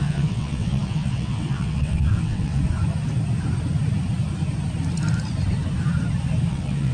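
Low, unsteady rumble of a distant jet airliner on final approach, mixed with wind buffeting the microphone.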